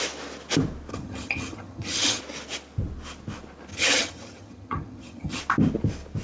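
Red kinetic sand being dropped into a stainless steel cake ring and pressed down by hand: soft gritty rustles and crumbling swishes, with a few dull thumps as clumps land and fingers press, one about half a second in and a couple near the end.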